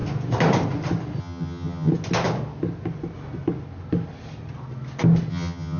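Wood glue squeezed from a plastic squeeze bottle onto a board in two short noisy squirts, with small ticks, then a sharp knock as the bottle is set down on the wooden bench, over a steady low hum.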